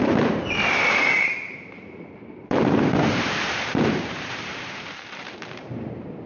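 Aerial fireworks bursting overhead: four sharp bangs over about four seconds, each dying away slowly. A high steady tone rings for about a second after the second bang.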